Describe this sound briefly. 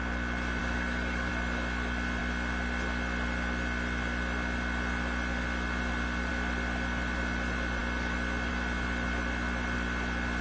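Steady electrical hum with a constant high whine over it, unchanging throughout.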